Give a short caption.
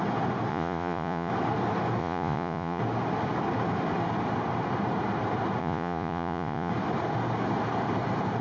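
Steady road and tyre noise of a moving car, heard from inside the cabin.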